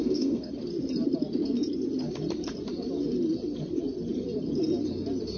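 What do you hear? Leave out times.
Many domestic pigeons cooing together in a dense, continuous chorus.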